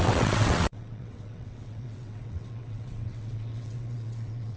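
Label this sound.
wind, engine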